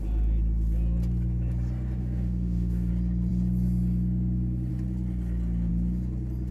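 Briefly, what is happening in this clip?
Four-wheel-drive vehicle's engine running steadily under load in four-wheel low while crawling over rock.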